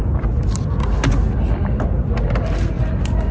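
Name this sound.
water bottle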